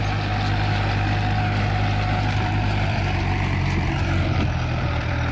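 Mahindra Sarpanch 475 DI tractor's diesel engine running steadily under load while pulling a 14-inch plough through the soil. The engine speed holds even and does not drop.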